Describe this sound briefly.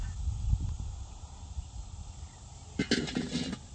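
Work noise from opening up an in-ground barbacoa pit.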